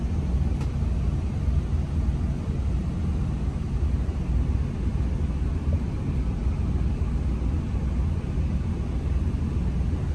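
Steady low rumble of a vehicle running, with an even hiss above it and a faint tick about half a second in.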